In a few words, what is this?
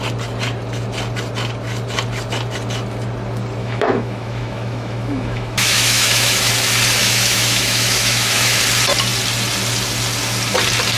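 frying pan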